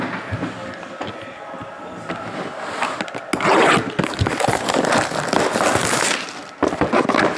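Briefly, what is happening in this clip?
Plastic shrink wrap being torn and crumpled off a sealed trading-card hobby box.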